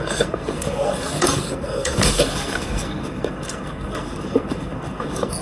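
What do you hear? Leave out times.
Mostly quiet, with a few light clicks of cutlery against a dish.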